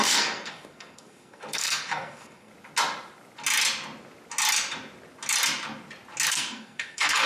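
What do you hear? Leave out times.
Three quick hammer blows on the jeep's steel frame.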